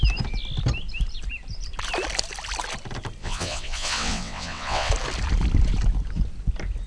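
Hooked fish splashing at the surface as it is scooped up in a landing net, water churning and rushing through the mesh for a couple of seconds, then running off the net as it is lifted. Low knocks of the net handle and feet on the boat deck go along with it.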